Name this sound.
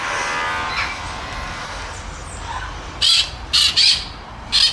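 parakeet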